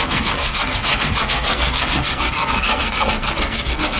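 Flat metal file rasping across a bare steel car bonnet in quick, even strokes, about six a second. The file scuffs the panel to show up the low spots that still need pulling during dent repair.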